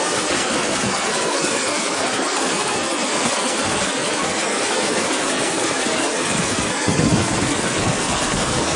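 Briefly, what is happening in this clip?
White water rushing steadily through a narrow rocky gorge and churning into a pool below.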